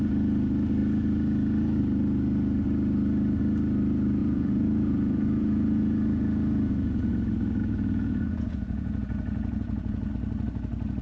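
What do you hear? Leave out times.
ATV engine running under throttle.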